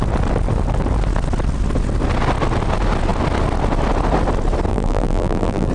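Wind buffeting the microphone of a camera in a moving car, over the car's steady road rumble; loud and low throughout, with more hiss from about one and a half seconds in.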